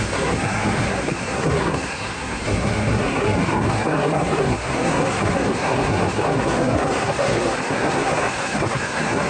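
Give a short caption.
Small harbour ferry under way: its engine runs with a steady low hum, mixed with water rushing and splashing along the hull and wind on the microphone.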